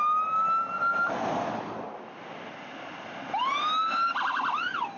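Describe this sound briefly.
Emergency-vehicle sirens on responding fire department vehicles.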